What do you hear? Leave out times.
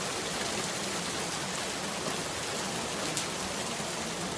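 Steady rain: an even hiss with scattered faint drop ticks throughout.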